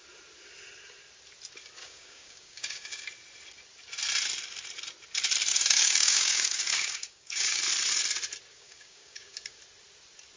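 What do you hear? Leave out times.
Die-cast John Deere 450D LC toy excavator worked by hand.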